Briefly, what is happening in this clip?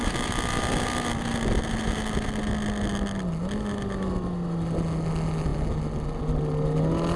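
2003 Yamaha R1's inline-four engine at racing speed, heard from the bike itself.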